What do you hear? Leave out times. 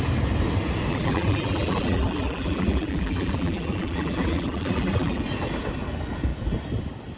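Freight cars of an intermodal train, double-stack container cars and piggyback trailer flats, rolling past close by with a steady rumble and clatter of wheels on rail joints.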